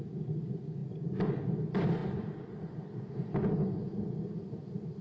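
A SpaceX rocket exploding and burning on the launch pad: a steady deep rumble broken by sharp bangs from the blast, the loudest about two seconds in, with others just before it and about three and a half seconds in.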